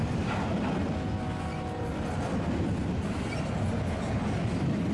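A long freight train passing at speed, with a steady rumble and the clatter of its wheels over the rail joints. About a second in, a faint steady whine rises over it for a second or so.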